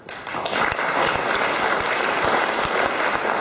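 Audience applauding: clapping starts about a third of a second in, swells within half a second and then carries on steadily.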